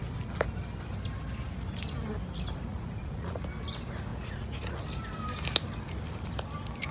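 Cat chewing dry kibble: scattered crisp crunches, one sharper than the rest about five and a half seconds in, over a steady low background rumble, with faint bird chirps.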